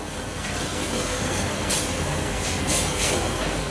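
Steady rumbling background noise with a low hum, broken by a few short clicks about two and three seconds in.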